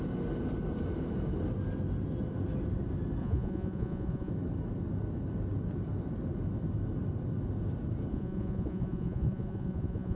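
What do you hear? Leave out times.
Cabin noise of a Boeing 737-800 taxiing, its CFM56-7B engines at idle: a steady low drone with a faint, steady whine above it.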